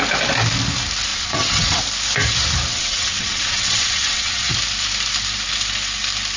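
Wooden spatula stirring sabudana (tapioca pearl) khichdi with peanuts in a metal frying pan, scraping and knocking against the pan a few times, over a steady sizzle of frying.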